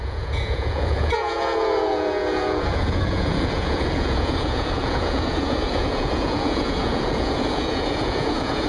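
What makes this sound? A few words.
passenger train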